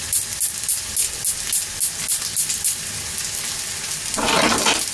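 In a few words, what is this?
gas igniter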